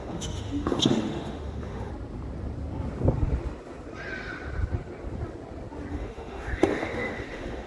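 Tennis balls struck and bouncing on a hard court: a sharp racket hit about a second in, then single knocks a few seconds apart, with short high squeaks of tennis shoes on the court surface.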